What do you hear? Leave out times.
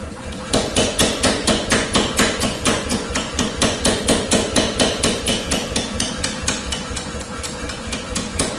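Anyang pneumatic power hammer striking a hot steel knife blade through a hand-held top tool.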